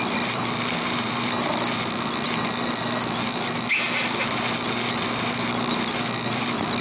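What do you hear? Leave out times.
Seal mitted Ragdoll cat purring steadily close to the microphone.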